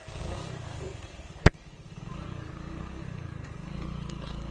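Motorcycle engine running as the bike moves off, its pitch rising and falling with the throttle. A single sharp click about one and a half seconds in.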